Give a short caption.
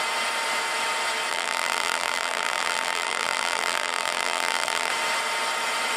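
Metal lathe running steadily while its hand-fed cutting tool turns a taper on a bolt head: an even, loud machining hiss with a fixed whine.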